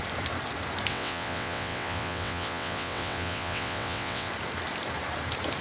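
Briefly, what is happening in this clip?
Steady rain falling, a continuous hiss dotted with the small ticks of individual drops hitting a surface.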